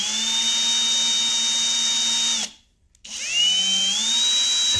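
Cordless drill driving a small pilot bit into a pottery wheel's aluminum wheel head. It makes two runs of a couple of seconds each with a brief stop between. Each time the motor whine rises as it spins up, then holds steady.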